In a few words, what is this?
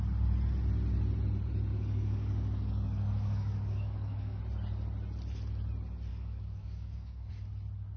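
vehicle engine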